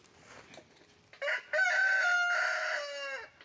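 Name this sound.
rooster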